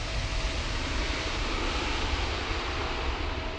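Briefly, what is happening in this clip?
Air New Zealand Boeing 777-300ER's twin GE90 turbofan engines at departure power.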